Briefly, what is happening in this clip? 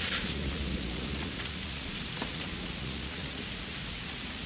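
Steady rain falling on wet pavement.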